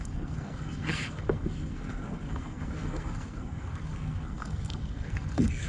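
Steady low rumble of wind and water lapping around a kayak on open sea, with a few short knocks.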